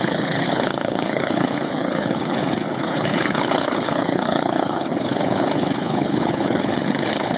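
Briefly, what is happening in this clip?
Several racing lawn mowers running around the track together, their factory-stock single-cylinder engines making a steady, continuous din.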